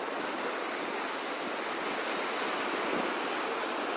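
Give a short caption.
Ocean surf breaking and washing against a rocky shore: a steady rush of sea noise.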